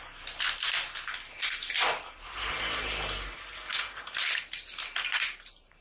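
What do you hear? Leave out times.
Plastic food wrapper and paper bag crinkling and rustling as they are handled, in a few short bursts.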